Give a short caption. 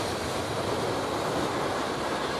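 Freight train cars (tank cars, covered hoppers and boxcars) rolling past, a loud steady rumble and rattle of steel wheels on the rails.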